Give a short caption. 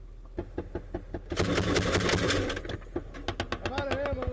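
Automatic weapons fire in a firefight: several separate bursts of rapid shots with pauses between them.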